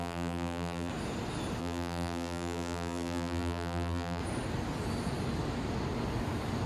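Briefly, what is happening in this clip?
Tokaido Shinkansen train running at the platform: a steady rumble and rush that slowly grows louder.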